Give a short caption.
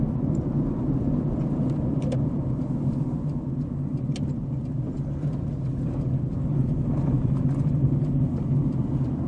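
Car driving along a paved street: a steady low hum of engine and road noise. A few light clicks or rattles cut through it.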